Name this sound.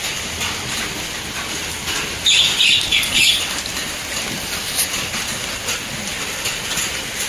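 bird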